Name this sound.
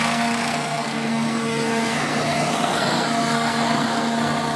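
hovercraft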